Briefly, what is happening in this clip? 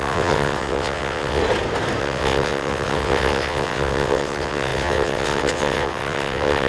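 The Reichenbachfall funicular car running down its track: a steady rumble of wheels rolling on the rails, with scattered clicks.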